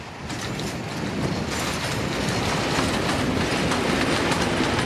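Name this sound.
train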